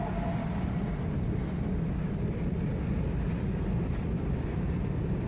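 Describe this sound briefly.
Steady road and engine noise of a car driving at motorway speed, heard from inside.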